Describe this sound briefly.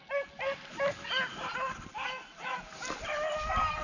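A pack of beagles baying as they run a rabbit's trail.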